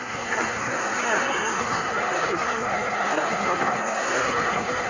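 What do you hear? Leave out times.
Electric commuter trains passing. A green-and-orange striped train runs by first.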